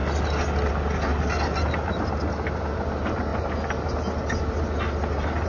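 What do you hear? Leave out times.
Heavy diesel engine of construction machinery running steadily with a deep rumble, with scattered clanks over it.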